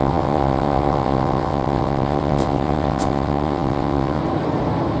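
Diesel railcar engine idling with a steady rumble and hum as the railcar slowly turns on a railway turntable. Two faint clicks about halfway through.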